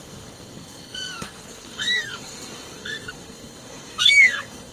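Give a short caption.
Very young kittens mewing, a string of about six thin, high-pitched mews, each rising and falling in pitch.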